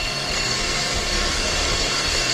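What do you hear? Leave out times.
Cordless drill boring a hole through a sheet-metal enclosure panel.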